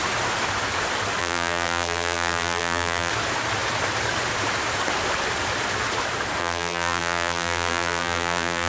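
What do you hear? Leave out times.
Steady rushing of a small rocky forest stream flowing over stones.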